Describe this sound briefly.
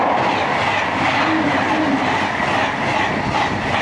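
TGV high-speed trainset passing at speed.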